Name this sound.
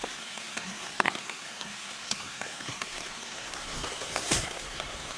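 rain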